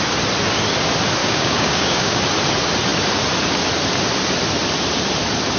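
A steady, even rushing hiss with no distinct events.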